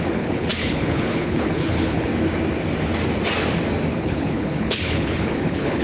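Automatic lavash bread machine running: a steady mechanical rumble and clatter from its moving perforated belt, with a few sharp clicks.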